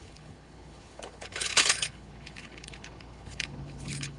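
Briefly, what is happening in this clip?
Cordless brushless drill drilling out the rivets of a seat belt mounting bracket.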